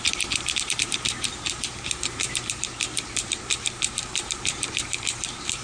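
Platinum OLEeNU MOL-200 mechanical pencil clicking rapidly, about eight sharp clicks a second, as the knock mechanism is worked to advance a short piece of lead that the clutch cannot feed reliably.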